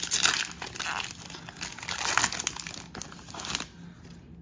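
Foil wrapper of a trading card pack being torn open and crinkled in the hands, a run of crackly rustles that dies down about four seconds in.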